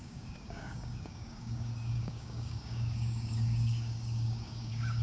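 Birds chirping in short repeated calls over a steady low hum that comes in and swells about one and a half seconds in.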